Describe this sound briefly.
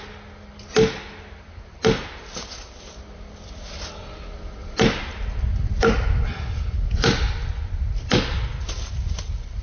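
A felling wedge being driven into the cut of a tree that has settled back, struck again and again with a hammer or axe: about eighteen sharp blows in four bunches, each with a short ring.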